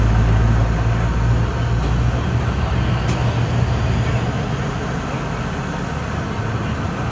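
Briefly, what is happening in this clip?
Heavy vehicle engine, most likely a fire engine's diesel, idling under a steady street-traffic hum.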